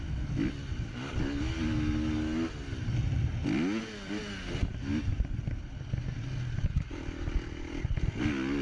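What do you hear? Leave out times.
Motocross bike engine revving hard and easing off again and again.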